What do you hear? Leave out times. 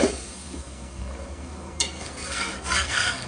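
A metal utensil scraping and rubbing against a clay pan.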